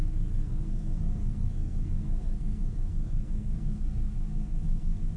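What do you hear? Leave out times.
Car engine idling at a standstill, a steady low rumble heard from inside the cabin.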